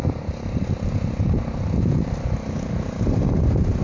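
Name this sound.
minibike engine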